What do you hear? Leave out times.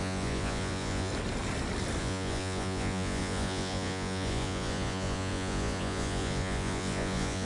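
Small waterfall pouring steadily onto a man sitting beneath it and splashing into a shallow pool.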